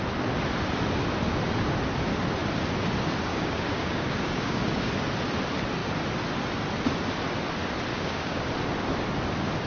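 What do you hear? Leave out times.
Ocean surf on a beach: a steady rushing wash of waves with small swells in loudness as waves break.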